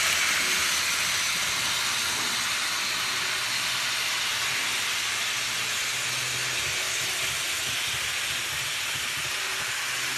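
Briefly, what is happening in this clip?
HO-scale model trains running on the layout's track, led by a Lima DSB Class MZ diesel locomotive pulling passenger coaches: a steady hissing rush of small wheels on the rails and the motors whirring, with a faint low hum.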